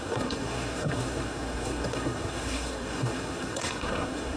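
Plastic case of a Keithley 169 multimeter being handled and fitted together by hand: light clicks and rubbing, with a louder plastic clack about four seconds in and another near the end.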